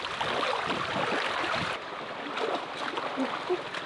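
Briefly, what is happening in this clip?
People splashing and swimming in a shallow river over the steady rush of flowing water.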